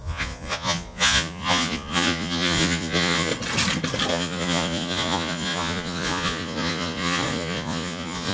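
Kick scooter's small wheels rolling over concrete paving tiles: a steady rolling noise with sharp clicks, thickest in the first couple of seconds, that slowly fades as the scooter moves away.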